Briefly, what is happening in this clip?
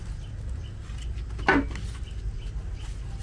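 Scattered sharp clicks and knocks over a low steady hum.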